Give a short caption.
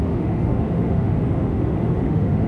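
Steady cabin noise inside an Airbus A320-214 airliner in flight: a constant deep rush of airflow and engine drone that does not change.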